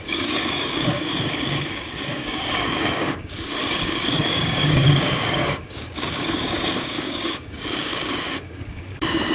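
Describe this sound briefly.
A turning tool cutting a spinning bowl blank of colored pencils glued with epoxy on a wood lathe: a continuous scraping rasp of the cut, broken by several brief pauses.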